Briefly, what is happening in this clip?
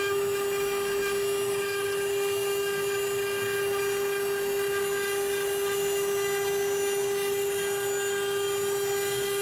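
Spindles of a multi-head CNC router engraving an MDF board: a steady whine with the hiss of the bits cutting into the board, unchanging throughout.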